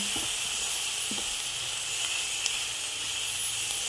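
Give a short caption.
Squid balls, diced ham, onion and garlic sizzling steadily in hot oil in a pan, with a few light knocks of a wooden spatula stirring.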